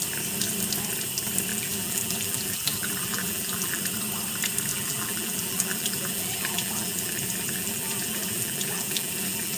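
Kitchen mixer tap running steadily, a thin stream splashing into a stainless steel sink, with scattered small ticks of drips and splashes.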